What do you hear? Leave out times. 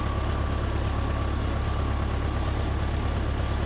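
A tractor's diesel engine runs steadily at an even pitch as the tractor drives along, a loud low drone.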